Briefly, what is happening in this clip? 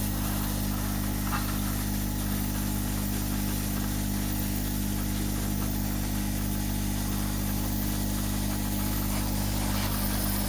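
Hot-air rework gun of an Aoyue 968A+ soldering station blowing steadily: a constant airflow hiss over a low steady hum, with an occasional light click.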